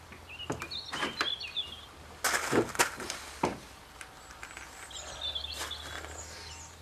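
Knocks and clunks of an outboard motor being shifted about on a van's wooden floor, loudest in a quick cluster about two and a half seconds in, with birds chirping in the background.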